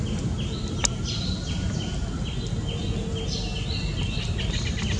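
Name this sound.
animal calls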